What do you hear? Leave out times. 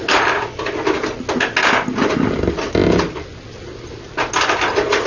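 Household clatter in a small room: a run of sharp knocks and clicks.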